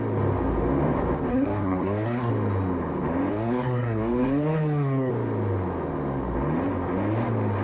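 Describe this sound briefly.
Ford Ranger Raptor's 2.0-litre twin-turbo diesel four-cylinder, breathing through a full turboback aftermarket exhaust, being revved over and over in the garage.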